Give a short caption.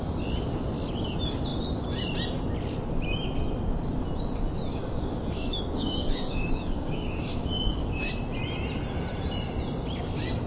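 Several birds chirping and calling in many short, quick notes, over a steady outdoor background hiss.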